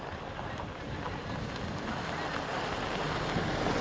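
Wind buffeting the microphone: a steady, rumbling noise that grows louder over the last couple of seconds.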